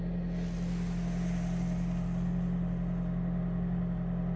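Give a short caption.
Toyota minivan engine idling with a steady low hum, heard from inside the cabin.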